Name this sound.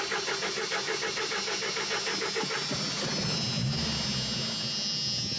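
car engine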